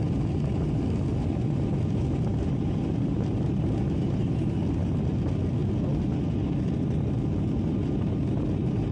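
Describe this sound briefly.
Boeing 777-200ER engines heard from inside the cabin.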